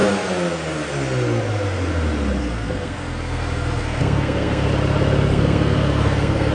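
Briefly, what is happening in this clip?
Mercedes-AMG A35's 2.0-litre turbocharged four-cylinder revved repeatedly through a full Akrapovic exhaust with the particulate filter (OPF/GPF) deleted. It gives a string of quick rev blips, each rising and falling in pitch.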